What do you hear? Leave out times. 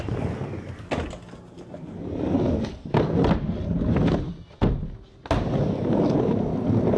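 Skateboard wheels rolling back and forth on a wooden mini ramp, the sound swelling and fading with each pass. Sharp clacks and knocks come as the board and trucks hit the coping and land on the ramp.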